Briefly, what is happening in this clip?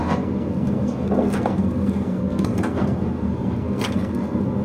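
Irregular clinks and knocks of dishes and utensils over a steady low mechanical hum.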